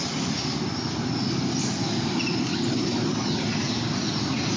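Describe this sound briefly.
Outdoor ambience: scattered short bird chirps and trills over a steady low background rumble.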